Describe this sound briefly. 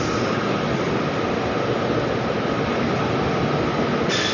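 Steady din of city buses running in a covered bus terminal, echoing under the roof.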